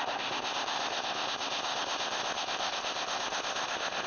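Spirit box sweeping the radio band: a steady hiss of radio static, finely chopped as it steps rapidly from station to station.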